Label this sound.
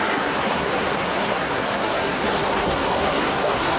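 stream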